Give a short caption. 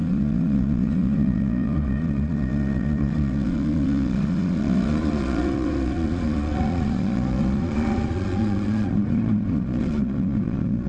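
Chevrolet Camaro race car's V8 engine heard from inside the stripped cockpit under hard driving, its pitch climbing again and again with acceleration and breaking off at gearshifts and lifts.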